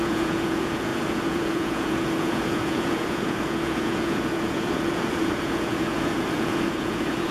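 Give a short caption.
Water gushing out of fire tankers' dump chutes into a portable drop tank, over diesel truck engines running with a steady hum.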